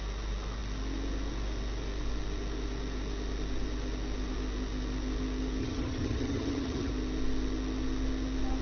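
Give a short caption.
Steady low electrical hum.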